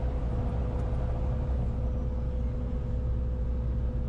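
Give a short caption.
Massey Ferguson 7244 combine harvester running steadily while cutting rye, with the grain going into the tank. It makes a constant low drone with a steady whine in it.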